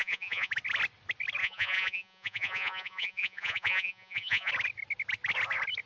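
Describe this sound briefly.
Quail calling: a dense run of rapid, short twittering notes with brief breaks, the kind of call recording played to lure quail for hunting.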